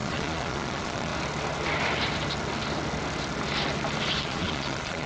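Steady hiss and low hum of a 1940s archival courtroom recording, with scattered faint clicks and crackles.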